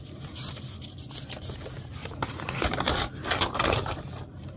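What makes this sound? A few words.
paper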